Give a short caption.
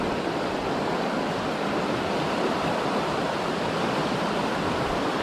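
River water rushing steadily.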